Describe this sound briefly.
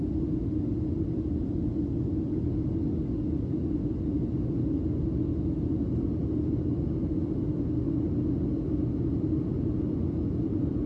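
Steady cabin noise of a Boeing 737-700 in flight after takeoff: a constant low engine drone with a strong hum, mixed with the rush of airflow, heard from a seat over the wing.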